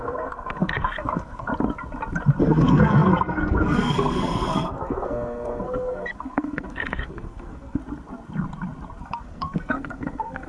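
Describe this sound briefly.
Scuba diver's regulator breathing, heard underwater.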